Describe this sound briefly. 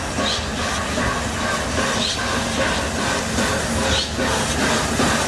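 Peppercorn A1 class 4-6-2 steam locomotive 60163 Tornado approaching slowly with its train, hissing steam over a steady rumble and growing louder as it nears.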